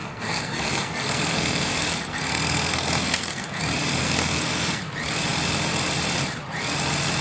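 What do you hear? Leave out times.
Electric mini chopper (hachoir) motor chopping parsley in its steel bowl.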